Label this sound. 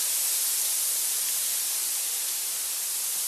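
hiss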